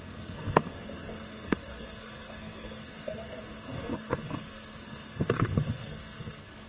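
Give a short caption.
Underwater camera sound.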